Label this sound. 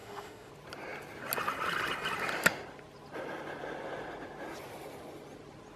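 fishing reel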